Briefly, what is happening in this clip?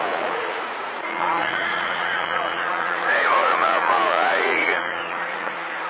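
CB radio receiving long-distance skip on channel 28: steady static hiss with faint, unintelligible voices buried in it and steady tones from other stations' carriers that come and go, its loudness shifting as the signals fade in and out.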